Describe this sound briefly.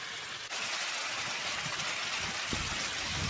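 Duck meat and chillies frying in a pan over a wood fire, a steady sizzling hiss.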